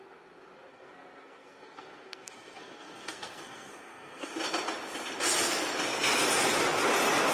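Toronto TTC T1 subway train approaching over switches into a station: wheel-on-rail noise that starts faint and grows much louder in the second half.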